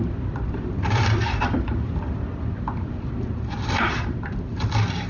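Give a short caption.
Kitchen knife dicing a white onion on a wooden cutting board: about five separate blade knocks on the board, spaced unevenly with pauses between.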